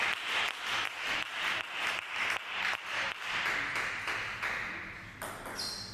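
Table tennis ball ticking over and over, about three or four sharp clicks a second over a hiss, fading away about four and a half seconds in; one sharper knock near the end.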